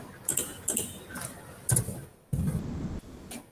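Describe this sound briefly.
Irregular clicks from a computer mouse and keyboard, about nine sharp clicks, some in quick pairs.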